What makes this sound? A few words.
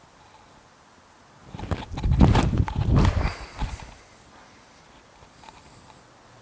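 jump landing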